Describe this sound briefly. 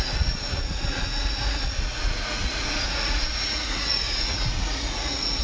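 Hexacopter's six 1000 kV brushless outrunner motors spinning three-blade 8×4.5 propellers: a steady high whine whose pitch rises and falls as the throttle changes during a low hover, with a low rumble underneath.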